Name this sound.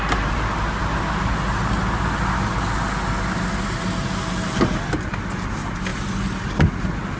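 sunroof motor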